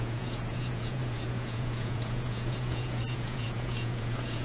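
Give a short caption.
Fingers smoothing and handling a small polymer clay piece on patty paper.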